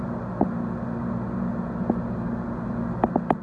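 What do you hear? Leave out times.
Tide light-rail car (Siemens S70) pulling away.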